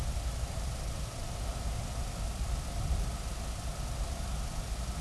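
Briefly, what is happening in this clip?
A steady low droning hum with a fainter, even whine above it, much like an idling engine.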